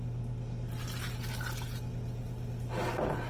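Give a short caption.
Water poured quietly from a glass measuring cup into a stainless steel bowl of flour.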